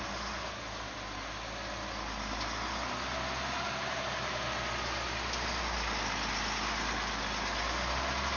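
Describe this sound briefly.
Diesel engine of a timber-laden Volvo flatbed truck pulling slowly along a steep, muddy track. It grows louder as the truck comes close, with a faint whine rising and falling in pitch and a few sharp knocks.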